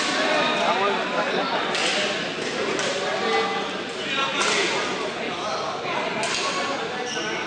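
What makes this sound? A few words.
badminton racket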